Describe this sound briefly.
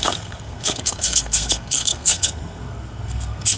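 RC rock crawler's tyres and chassis scrabbling and scraping over rocks, with many irregular sharp clicks.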